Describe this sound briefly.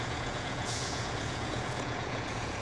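Diesel engine of an ALn 668 railcar running, heard from the driver's cab.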